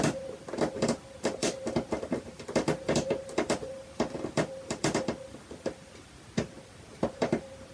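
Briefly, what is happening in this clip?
Handheld screwdriver working at a stuck screw that won't come out: a long run of irregular sharp clicks.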